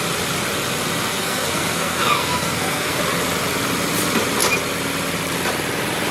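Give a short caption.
Road traffic with heavy vehicle engines running.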